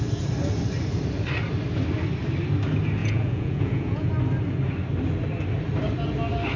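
Busy street-stall ambience: a steady low rumble of traffic under background chatter, with a few light clinks.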